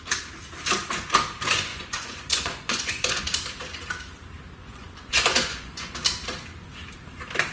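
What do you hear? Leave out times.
Light, irregular clicks, taps and plastic rattles of cable connectors being unplugged and the cassette mechanism being handled inside the open chassis of a Philips DCC900 deck, with a few louder knocks scattered through.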